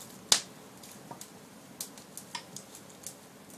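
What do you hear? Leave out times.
Sharp crackles and pops from an open wood fire with chestnuts roasting in a pan over it.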